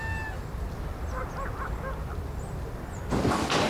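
Rural outdoor ambience: the held tail of a rooster's crow fades out in the first half-second, followed by faint, scattered distant animal calls over a low hum. From about three seconds in, a run of loud scraping, clattering noises begins.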